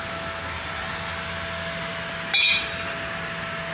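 A single sharp clink with a brief ring about two and a half seconds in, over a steady background hum.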